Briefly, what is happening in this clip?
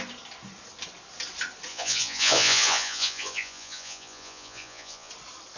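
Water splashing as a plastic bottle trap is hauled up out of a shallow pool by its cord.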